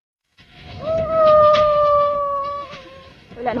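A woman's long, held cry of about two seconds, a single sustained pitch that sags slightly at the end, then laughter starting near the end.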